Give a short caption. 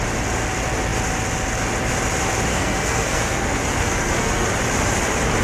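Steady rush of wind and road noise on a motorcycle-mounted action camera's microphone while riding at speed, with the motorcycle's engine faintly underneath.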